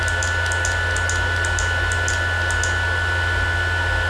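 Computer mouse button clicking, about a dozen light clicks at an uneven pace, as the left mouse button is pressed for each brush stroke. A steady electrical hum runs underneath.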